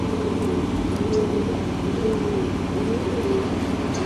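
Repeated short animal calls, each rising and falling in pitch, over a steady low hum.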